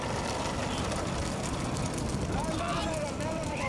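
Dense engine and road noise from a pack of motorcycles running close behind racing bullock carts. Men shout over it from about two and a half seconds in.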